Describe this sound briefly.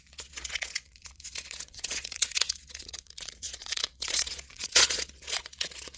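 Foil wrapper of a trading-card pack being torn open and peeled apart by hand: continuous crinkling and tearing.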